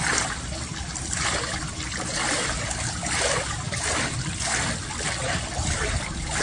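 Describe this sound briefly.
Water trickling and splashing at a small wooden waterwheel: a thin stream pours onto the wheel and water spills off its paddles into a shallow pool. It runs steadily.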